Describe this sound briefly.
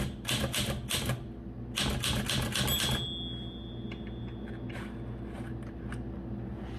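Olympia portable manual typewriter being typed on.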